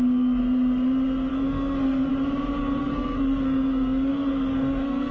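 DJI FPV drone's motors and propellers whining in flight, a steady pitched drone whose pitch drifts slightly up and down with the throttle.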